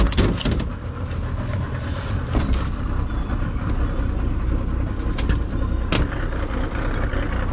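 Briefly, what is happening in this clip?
Several sharp knocks and thuds on an aluminium jon boat's deck as a caught catfish flops and is handled, over a steady low rumble.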